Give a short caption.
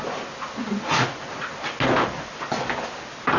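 Kitchen clatter from things being handled.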